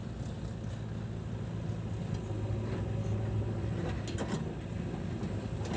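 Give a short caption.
Diesel engines of a farm tractor and a JCB 3DX backhoe loader running steadily, the tractor pulling away with a full trolley of soil.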